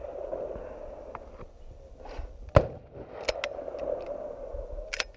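Sharp clicks of a pistol being handled during the make-ready: one loud snap a little under three seconds in, then a few lighter clicks, including a pair near the end.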